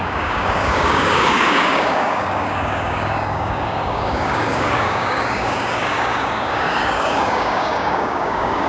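Road traffic passing on a busy main road: a steady rush of tyre and engine noise that swells several times as cars go by.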